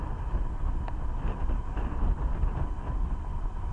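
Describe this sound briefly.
Boeing 747-400's Rolls-Royce RB211 jet engines idling with a steady whine, over a low rumble of wind on the microphone.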